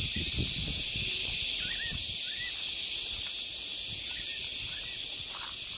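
Steady, high-pitched chorus of insects droning without a break, with a few faint bird chirps about one and a half seconds in and again near the end.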